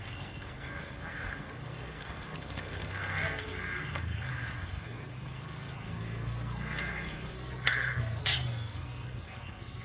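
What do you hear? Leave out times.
Crows cawing now and then in the background.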